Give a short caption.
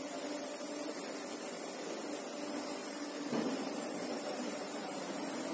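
Industrial parts-washing machine running.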